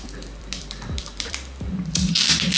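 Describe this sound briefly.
Thin protective plastic film being peeled off a PC case's tempered-glass side panel, crinkling and tearing.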